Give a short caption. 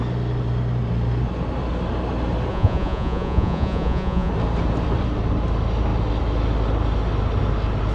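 Caterpillar 3406B diesel of a 1984 Peterbilt 362 cabover, running loud and steady through straight exhaust stacks as the truck rolls slowly.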